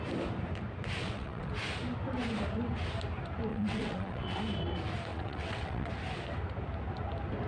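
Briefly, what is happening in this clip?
Palm squirrel chewing wheat grains close to the microphone.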